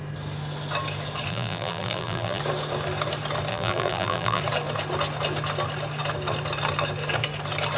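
Hand wire whisk beating a thin egg-and-yogurt batter in a ceramic bowl: fast, continuous clicking and tapping of the wire loops against the bowl, starting about half a second in.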